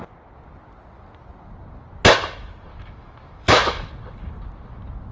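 Two shots from a 12-bore shotgun, about a second and a half apart, each trailing off in a short echo.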